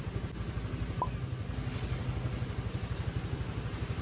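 Chinese 150cc scooter's single-cylinder four-stroke engine idling steadily with an even pulsing beat, warmed up and running smoothly.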